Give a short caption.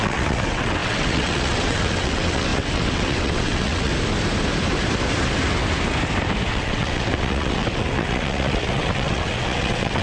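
A Sodi rental kart racing on track, heard onboard: the small kart engine runs hard under a dense, steady rush of wind and road noise, with its note shifting in pitch.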